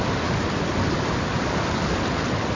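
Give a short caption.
Steady rush of river water churning over and around boulders in a shallow rapid.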